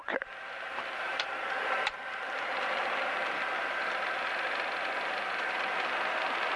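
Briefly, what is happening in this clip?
Light single-engine piston aircraft's engine and propeller at full power on a touch-and-go takeoff roll.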